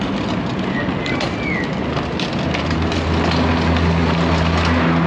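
Vehicle engine running, with a low drone that builds about halfway through over a constant light rattling of clicks, and a brief chirp about one and a half seconds in.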